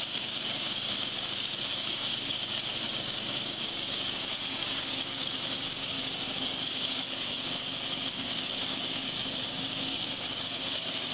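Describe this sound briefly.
Engine-driven dry-coffee huller running steadily under load while dried coffee is poured into its hopper and hulled: a steady engine drone with a strong high hiss over it.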